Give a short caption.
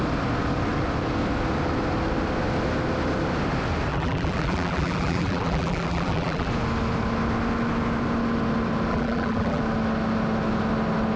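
Formula Vee race car's 1200cc Volkswagen air-cooled flat-four engine heard from on board under load, its note climbing slowly through long pulls.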